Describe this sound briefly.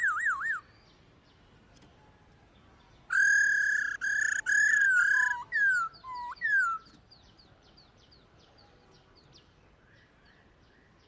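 Black-throated laughingthrush singing.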